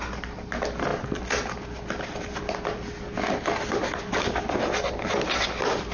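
Small cardboard product box being handled and opened by hand: cardboard scraping and rustling with many small clicks and taps. The sharpest knocks come about a second in and twice near the end.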